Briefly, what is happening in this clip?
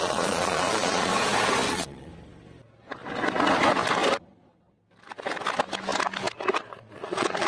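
Car tyre rolling over and crushing things one after another: crackling, crunching bursts of breaking plastic toys and crunchy food. There are about five separate bursts with short gaps between them.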